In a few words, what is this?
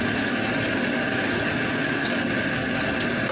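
frying pan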